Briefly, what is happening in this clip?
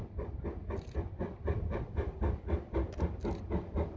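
Steam locomotive C11 325, a tank engine, approaching and getting louder, with three bursts of steam hiss.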